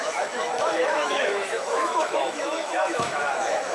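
Distant, overlapping voices of football players and onlookers chattering and calling out, with a single low thump about three seconds in.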